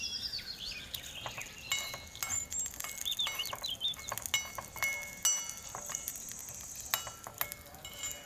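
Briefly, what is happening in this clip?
Light metallic clinks at irregular intervals, many strikes, each leaving a short ringing tone at a few fixed pitches.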